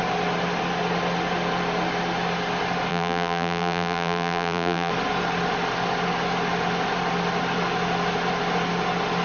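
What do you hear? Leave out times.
Steady machine hum with a faint whir, like an appliance motor or fan running.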